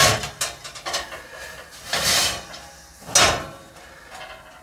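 A hot metal baking mould for an Easter lamb is taken out of an oven with cloth oven gloves. The rack slides out with a scrape, there are small metal knocks and cloth rustling, and a sharp metal clank a little over three seconds in as the mould is lifted off the roasting tray.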